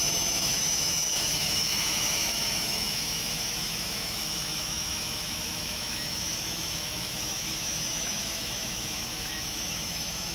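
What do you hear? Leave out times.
Kolibri Hellfire quadcopter drone's rotors running in flight.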